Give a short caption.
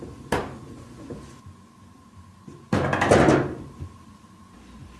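Wooden-framed glass sliding door banging and rattling in its frame as a cat paws and shoves at it.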